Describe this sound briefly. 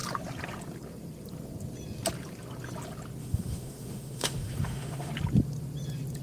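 Canoe being paddled on calm water: water trickling and dripping off the paddle.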